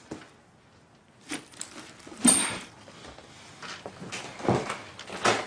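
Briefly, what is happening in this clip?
Soft handling noises: a sheet of paper passed across a desk and a jacket pulled off a coat stand, heard as a few scattered light knocks and rustles after a short quiet stretch.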